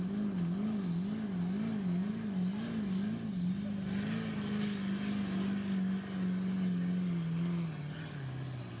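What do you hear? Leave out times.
GMC Sierra pickup's Duramax diesel V8 at full throttle pulling a sled.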